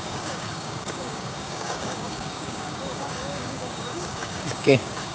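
A knife slicing grilled sinalau bakas (pork) on a wooden cutting board, with a few faint taps against the board. It sits under a steady background hiss with faint distant voices and insects.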